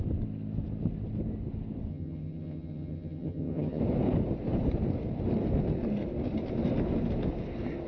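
Wind buffeting an open camera microphone at the water's edge, a loud, rough low rumble.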